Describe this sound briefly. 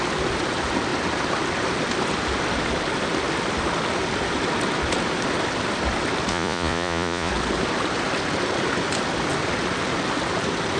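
Steady rush of running water, with a few faint sharp clicks over it.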